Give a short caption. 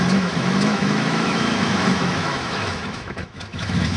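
Chevrolet Monte Carlo SS engine with a Holley 600 carburetor, running fast.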